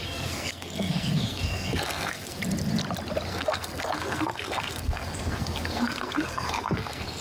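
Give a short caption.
Kayak paddling: double-bladed paddle blades dipping and dripping in the water with small splashes and knocks, stroke after stroke.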